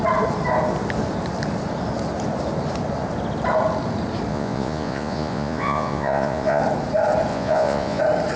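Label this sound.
puppy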